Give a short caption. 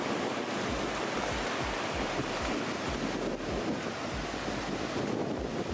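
Ocean surf washing steadily, with wind buffeting the microphone in irregular low gusts.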